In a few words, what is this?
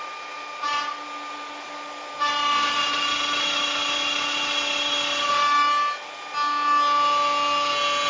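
router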